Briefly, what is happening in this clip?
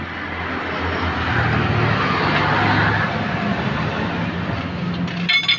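A motor vehicle passing by.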